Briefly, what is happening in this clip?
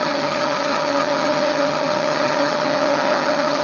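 DC shunt motor running steadily on a brake-test rig, with its brake drum loaded to about 5 amperes: a low, even hum with one constant whine in it.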